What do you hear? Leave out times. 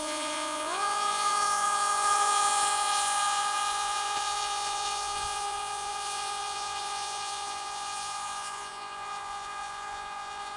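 Radio-controlled model airboat's motor and air propeller running as a steady, loud whine.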